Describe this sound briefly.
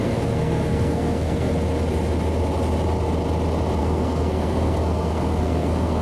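Cummins ISC inline-six diesel of a 2002 Blue Bird CS transit bus running, heard from inside the bus as a steady low drone.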